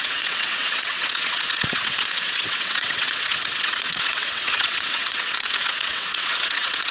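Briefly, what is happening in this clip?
Swollen, overflowing creek rushing past in flood.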